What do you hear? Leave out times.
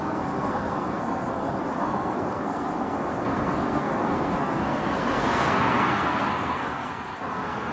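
Audi TT Coupé driving at speed: a steady engine note with tyre and road noise.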